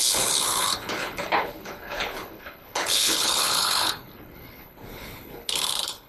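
Rope ratchet light hangers being pulled to raise a grow-light reflector: three bursts of cord running through the ratchets, the second the longest at about a second, with small clicks and knocks of the hardware in between.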